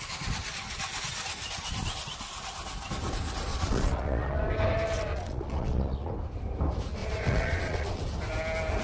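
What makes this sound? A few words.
sheep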